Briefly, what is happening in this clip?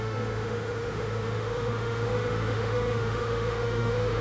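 Truck engines running hard under load on a steep dirt climb, with a light truck straining as it tows another truck uphill. Voices can be heard behind the engine noise.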